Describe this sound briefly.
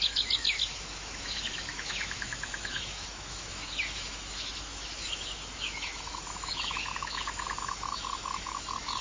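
Nature ambience of animal calls.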